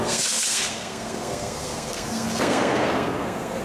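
A short high hiss about half a second in, then a single sharp bang about two and a half seconds in that rings out briefly between the buildings, in a street clash where tear gas is in use.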